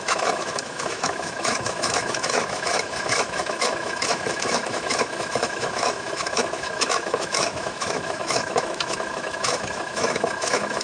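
Serrated knife scraping and shredding the dry, corky flesh of a cracked cap polypore conk: a faint run of quick, irregular scratches. A faint steady tone hums underneath.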